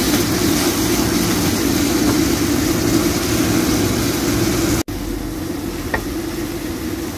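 Steady rushing of a gas burner under a wok, with the noodles and sauce sizzling in it. It drops out for an instant about five seconds in and comes back a little quieter.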